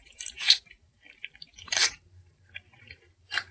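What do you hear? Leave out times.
Black glitter slime with clay mixed in being kneaded and squeezed by hand, giving faint, irregular sticky clicks and pops.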